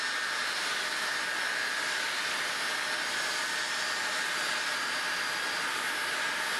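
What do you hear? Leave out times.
Boeing 767-300's twin jet engines running at idle, a steady loud whine over a broad rush of noise.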